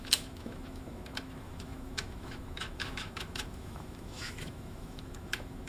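Small metal nuts and screws clicking against each other and against the acrylic plates as nuts are picked from a pile and spun onto screws by hand. Scattered light clicks at an uneven pace, the sharpest about a third of a second in.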